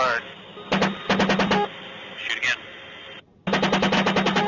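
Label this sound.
helicopter cannon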